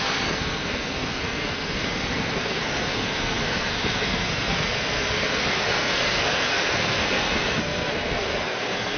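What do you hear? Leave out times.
Steady rumble and rush of steel wheels on rails as a long train of InterCity passenger coaches rolls past close by.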